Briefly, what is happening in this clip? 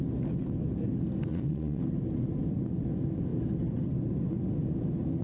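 Steady, loud cabin roar of a Boeing 767-300ER in its climb after takeoff: engine and airflow noise heard from inside the passenger cabin.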